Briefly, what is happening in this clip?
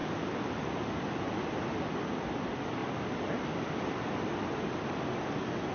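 Steady rushing of a river in flood, high, fast water running over its banks.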